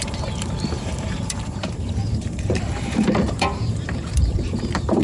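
Live fish being sorted by hand in a small boat: scattered knocks, flaps and small splashes as the fish are dropped into tubs and buckets, with a dull thump against the boat about four seconds in.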